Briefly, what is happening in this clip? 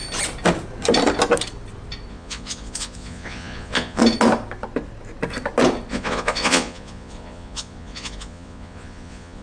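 Cleco pliers setting spring clecos to hold a vent grille in place on a side-pod panel: irregular metallic clicks and clinks, a few at a time, with short pauses between.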